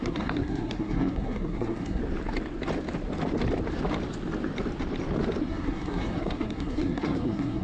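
Bicycle rolling along a rough country road: a steady tyre rumble with scattered clicks and rattles.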